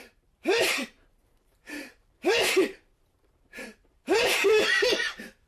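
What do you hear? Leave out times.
A man sneezing repeatedly.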